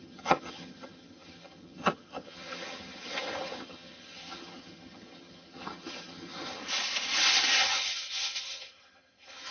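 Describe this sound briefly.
A knife slicing potatoes and red bell pepper on a plastic cutting board, with rustling and a few sharp knocks of the blade on the board.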